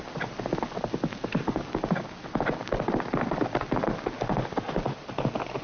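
A single horse galloping, its hoofbeats a fast, uneven clatter that grows louder as it comes closer, strongest from about two and a half seconds in.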